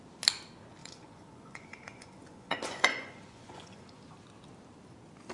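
A spoon cracking the hard caramelized sugar crust of a crème brûlée and clinking against the dish. There is a sharp tap under half a second in, a few small ticks, and a louder cluster of cracks and clinks about two and a half seconds in.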